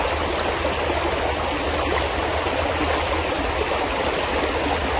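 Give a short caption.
Shallow creek water flowing steadily over rocks and through a gold sluice box.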